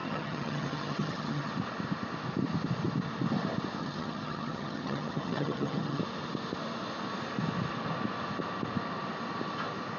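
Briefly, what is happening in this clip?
Tracked hydraulic excavator working boulders into a riprap wall, heard from a distance: a steady engine hum with a faint whine, mixed with wind buffeting the microphone in irregular low thumps.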